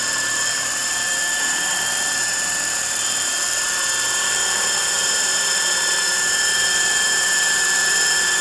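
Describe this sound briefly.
Frenzy 600E electric RC helicopter on a 5S battery pack hovering.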